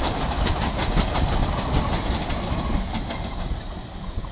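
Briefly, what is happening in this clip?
Passenger train coaches rolling past at speed, wheels clattering over the rail joints.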